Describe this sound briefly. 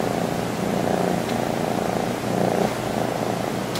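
Kitten purring steadily in slow, even pulses, with a few faint rustles.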